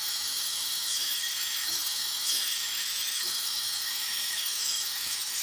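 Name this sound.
brushless motor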